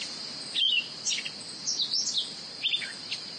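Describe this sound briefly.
Steady high drone of a cricket chorus.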